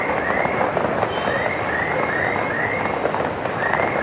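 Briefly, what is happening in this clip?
Distant fireworks display: scattered bangs and pops over a steady wash of noise.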